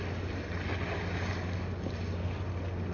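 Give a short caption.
Steady low hum of a ship's engine over the wash of the sea, with wind gusting on the microphone several times.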